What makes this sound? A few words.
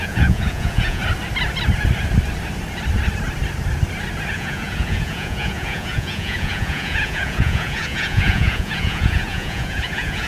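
birds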